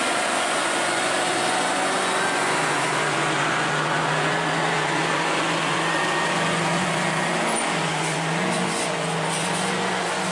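Heavy truck's diesel engine running under load as it pulls a low-bed trailer loaded with a crawler crane: a steady drone that wavers slightly in pitch about two-thirds of the way through.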